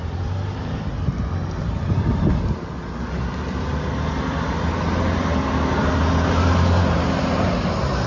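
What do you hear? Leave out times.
Volvo A40F articulated dump truck's 16-litre six-cylinder diesel engine running as the truck drives.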